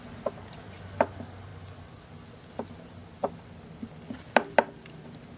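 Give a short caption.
Light handling sounds from polishing a steel hammer head with a cloth in gloved hands: a scattered run of short clicks and taps, about eight in all.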